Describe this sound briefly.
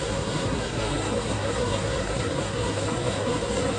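Probat Probatone P12 Series 2 coffee roaster running steadily through a roast: a continuous machine hum with several constant tones held throughout.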